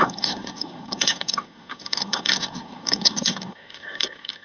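Plastic circle craft punch snapping as it cuts circles out of a thin adhesive magnet strip: two sharp clacks about two seconds apart, among softer clicks and handling of the strip.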